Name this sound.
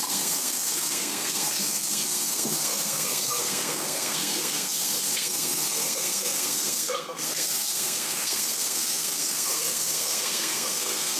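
running water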